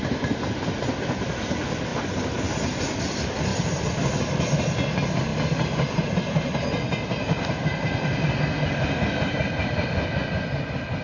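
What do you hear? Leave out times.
Freight train of open-top gondola wagons rolling past close by: steady clatter of wheels over the rails, with some high wheel squeal.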